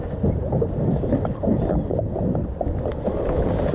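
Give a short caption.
Wind buffeting the camera microphone, with repeated knocks and bumps from a plastic sit-in kayak being handled and boarded.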